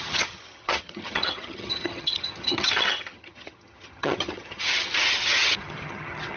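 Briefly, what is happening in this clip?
Gloved hands rummaging in a cardboard box and unwrapping an item from plastic and paper wrapping: crinkling and rustling, with scattered sharp knocks and clinks.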